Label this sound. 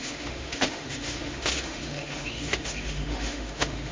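footsteps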